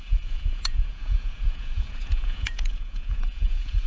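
Downhill mountain bike riding fast over a dirt and gravel trail: a constant low, uneven rumble of wind buffeting the microphone and tyres and suspension working over the ground, with two sharp clicks of gravel or the bike's parts knocking, one about a second in and a louder one past halfway.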